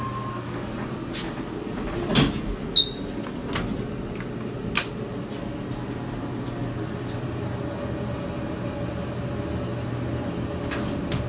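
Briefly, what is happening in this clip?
Mowrey hydraulic elevator.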